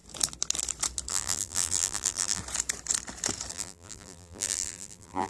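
Clear plastic packaging bags crinkling and crackling as the squishy toys sealed in them are handled and set down, with irregular small clicks.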